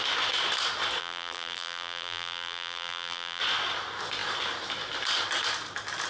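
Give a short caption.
Marbles spinning round inside a plastic funnel: a steady rolling whirr with frequent clicks as they knock against each other and the plastic.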